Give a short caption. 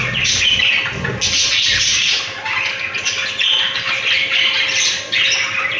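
A flock of budgerigars chattering continuously, many overlapping chirps, warbles and squawks, with a faint steady hum beneath.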